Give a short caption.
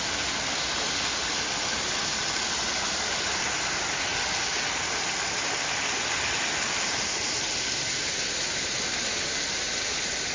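Small artificial waterfall splashing down a rock face: a steady rush of falling water.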